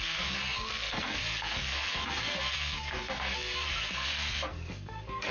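Rice, pork belly and onion sizzling in an oiled pan as a metal spoon stirs the rice through the chunjang. About four and a half seconds in, the sizzle drops away and leaves a few clicks and scrapes of the spoon against the pan.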